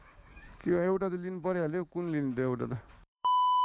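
A person's voice for about two seconds, then a sudden cut to a loud, steady, high test-tone beep, the classic colour-bars tone used as an edit effect, lasting under a second near the end.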